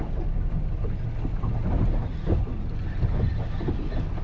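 Strong wind buffeting the microphone on a boat: a steady low rumble with uneven gusty surges.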